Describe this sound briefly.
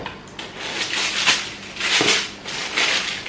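A cardboard shoe box handled with a few sharp knocks as it is set down and opened.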